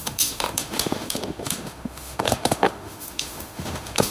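A cat scampering on a wooden floor: a quick, irregular run of sharp clicks and taps from its claws and paws.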